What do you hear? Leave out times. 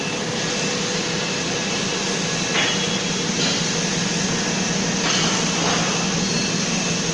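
Steady hum of machinery in a welding and fabrication shop, with three short metallic clanks.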